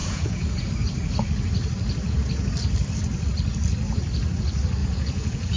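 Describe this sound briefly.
Outdoor field ambience.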